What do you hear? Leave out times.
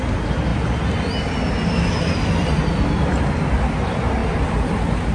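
Steady outdoor background noise, mostly a low rumble, with no clear single event.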